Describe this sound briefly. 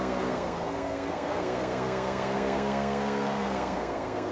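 Airboat engine and propeller running loud, the pitch rising and falling again and again as the throttle is worked.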